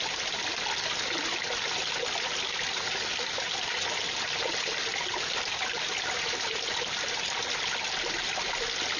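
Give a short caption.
Small creek trickling and splashing as a thin stream of water falls over a short ledge into a pool, a steady, even babble.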